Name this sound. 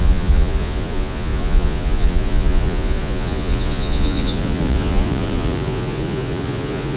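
bird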